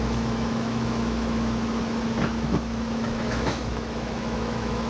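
A steady machine hum with a constant low tone, with a few short knocks about two and a half and three and a half seconds in.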